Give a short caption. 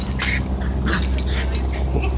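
A dog whining in high, wavering cries.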